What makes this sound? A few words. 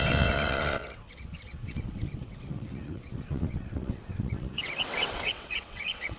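cow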